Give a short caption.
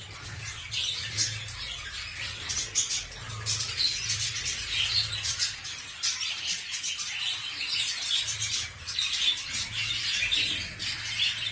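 Caged canaries and finches chirping and twittering in quick, irregular short calls, over a faint low hum.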